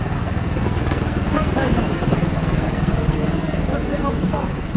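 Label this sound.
miniature train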